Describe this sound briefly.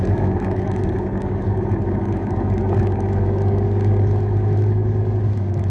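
A motorbike engine runs steadily at cruising speed, heard from the rider's seat over wind and road noise.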